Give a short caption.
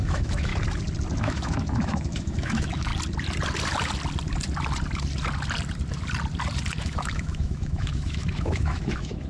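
Wind rumbling on the microphone, with hands and boots sloshing and splashing in shallow muddy paddy water.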